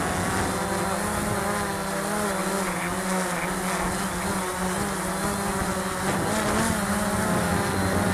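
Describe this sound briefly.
Cheerson CX-20 quadcopter's motors and propellers buzzing, heard from the camera on board.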